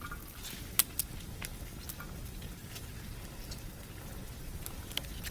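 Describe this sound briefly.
Knife slicing potatoes on a plastic cutting board: irregular sharp taps as the blade meets the board, over a faint steady sizzle of bacon frying.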